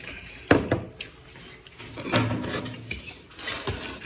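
Tableware clattering: a metal spoon knocking and scraping against a ceramic plate and steel bowls. A sharp knock a little under a second in is the loudest sound, with a few smaller clinks after it.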